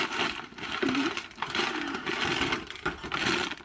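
Wrapping paper rustling and crinkling as a small present is unwrapped by hand. The sound is dense and crackly, with bursts of louder crinkling.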